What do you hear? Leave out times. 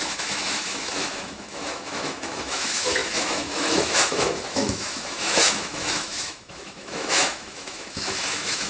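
Clear plastic bag and cardboard packaging crinkling and rustling as a boxed computer case is unpacked by hand.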